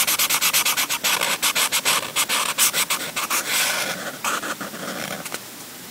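Felt-tip marker scribbling rapidly back and forth on notebook paper while colouring in, about ten strokes a second, thinning to a few scattered strokes about three and a half seconds in.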